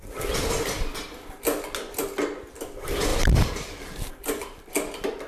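Pull-starting a Tecumseh VLV55 mower engine: the recoil starter rope yanked several times, the strongest pull about three and a half seconds in, with the engine turning over but not catching.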